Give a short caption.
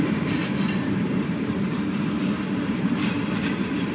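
Florida East Coast Railway freight train of open-top cars rolling steadily past a grade crossing: a continuous rumble and clatter of steel wheels on the rails, with now and then a high squeal.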